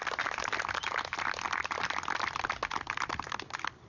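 A small crowd applauding, a dense patter of hand claps that stops abruptly at the end.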